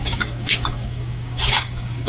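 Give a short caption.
Trading cards and plastic card sleeves handled, with faint rustling and scraping as a card is slid into a sleeve.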